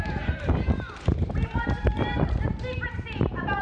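Several voices overlapping in a crowd, none clearly words, over low thumps and rustle from a handheld phone being carried as its holder walks.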